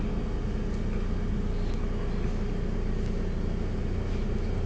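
Steady low mechanical hum of kitchen equipment, with a few faint soft taps from a pastry brush working melted butter.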